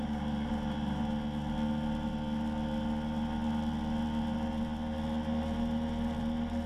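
Scooter engine running at a steady speed while riding, heard close from a camera mounted by the front wheel, with wind and road noise underneath. The engine's pitch holds level.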